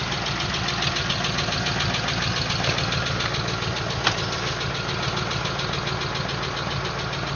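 A 1946 Ford pickup's original flathead V8 idling steadily, with one sharp click about four seconds in.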